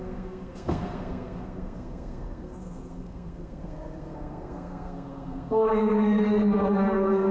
St.Augustines Church, Washington St, Centre, Cork, Ireland - Thursday Afternoon Rosary
Rosary recital in St. Augustine's Church, Cork. Tascam DR-05.